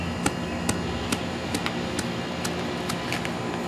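Sledgehammer head tamping loose cold-patch asphalt into a driveway hole: sharp taps about two a second, the first the loudest, stopping about three and a half seconds in.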